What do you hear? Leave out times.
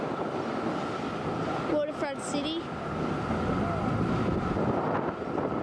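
Melbourne electric trams, a B-class and an E-class, running close past a tram stop.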